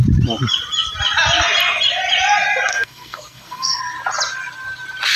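A rooster crowing once, one long call of about a second and a half that cuts off sharply. It is preceded by a few low thumps at the start and followed by fainter tones and chirps.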